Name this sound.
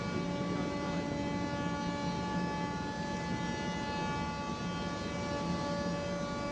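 ship horn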